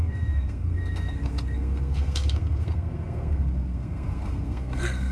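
Bus running along the road, heard from inside the passenger cabin: a steady low rumble of engine and road noise, with a couple of short knocks.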